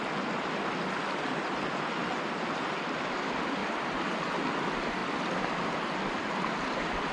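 River water running over rocks: a steady, even rush.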